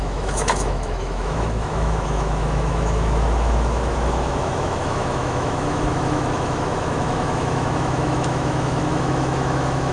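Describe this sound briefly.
Semi truck's diesel engine running at low speed, heard from inside the cab, its note changing a few times.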